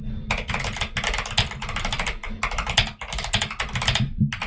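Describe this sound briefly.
Fast, continuous typing on a custom YMDK Wings mechanical keyboard with Akko Jelly Black linear switches and Akko Neon keycaps. The keys clack in dense quick runs, broken now and then by brief pauses.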